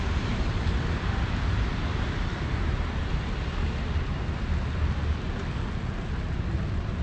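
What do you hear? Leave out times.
Steady rainy street ambience: an even hiss of rain and tyres on the wet road, with a low rumble of wind on the microphone.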